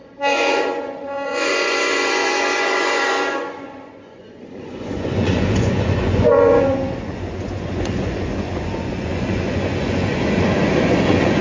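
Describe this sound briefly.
Diesel freight locomotive's air horn blowing a long blast, a short one and a final long one, the close of a grade-crossing signal.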